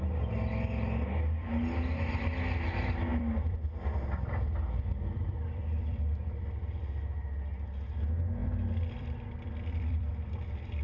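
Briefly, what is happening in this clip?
Turbocharged Chevrolet Camaro engine rumbling at idle and creeping forward at low throttle.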